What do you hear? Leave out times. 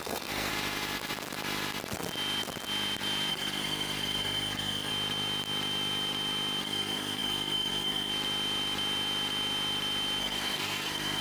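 Small FPV quadcopter's motors and propellers whirring as it flies, the pitch rising and falling with the throttle, with frequent sharp crackling clicks.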